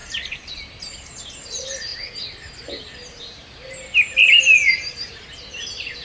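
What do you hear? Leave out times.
Birdsong.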